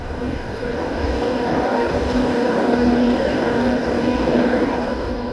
Sound effects > Vehicles
Sound recording of a tram passing by. Recording done in Hallilan-raitti, Hervanta, Finland near the tram line. Sound recorded with OnePlus 13 phone. Sound was recorded to be used as data for a binary sound classifier (classifying between a tram and a car).